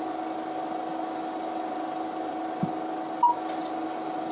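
Steady hum and hiss from the Super 8 film's soundtrack played back through the Elmo GS1200 projector over the blank leader, before the programme starts. A soft thump comes about three seconds in and a short, loud beep half a second later.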